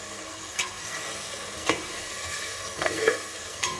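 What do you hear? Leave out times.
Potato chunks and green chillies sizzling in oil and spice masala in an aluminium pot, while a slotted metal spatula stirs them and clinks and scrapes against the pot. The sizzle is steady.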